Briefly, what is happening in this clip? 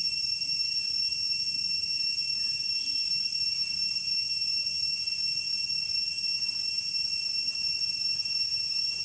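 Cicadas droning: one steady, high-pitched tone held without a break.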